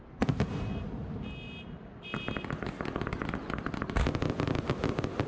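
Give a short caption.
Aerial firework shells bursting overhead in volleys of sharp bangs and dense crackling, with short lulls between volleys.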